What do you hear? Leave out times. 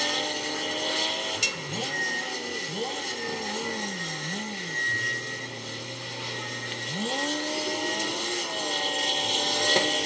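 Wheel loader's heavy diesel engine working, its pitch dropping and rising again and again.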